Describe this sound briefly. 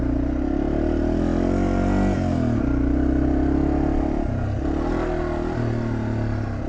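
Yamaha TW200's single-cylinder four-stroke engine running under way.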